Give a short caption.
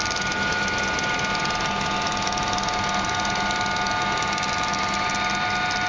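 Helicopter engine and rotor noise heard inside the cabin as it takes off and climbs away: a loud steady drone with a constant whine of several high tones.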